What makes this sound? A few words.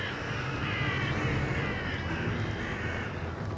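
crow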